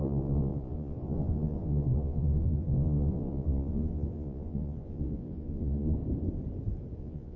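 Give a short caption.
Long rolling thunder rumbling over steady rain.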